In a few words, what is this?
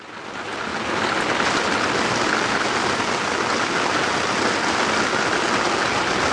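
rain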